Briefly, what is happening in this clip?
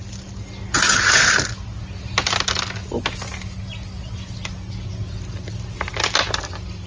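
Small pebbles poured by hand onto potting soil and spread around a cactus, the gravel clattering and scraping in irregular bursts as each handful lands. A steady low hum runs underneath.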